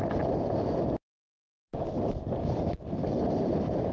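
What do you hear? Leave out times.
Force 7–8 gale wind buffeting the microphone on a sailing yacht in rough seas, a dense low rumble with water rushing along the hull.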